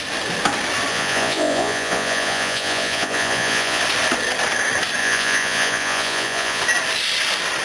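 GWR Manor Class 4-6-0 steam locomotive No. 7828 hissing steadily with steam as it moves slowly away along the track.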